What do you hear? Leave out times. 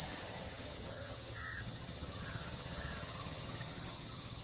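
Indian cicada singing one continuous, unbroken high shrill buzz at a steady loud level, made by the male vibrating its tymbals.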